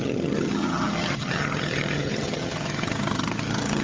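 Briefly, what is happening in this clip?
Several classic motocross bikes racing, their engine notes rising and falling over and over as they rev and back off.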